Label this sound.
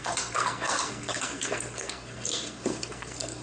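dog drinking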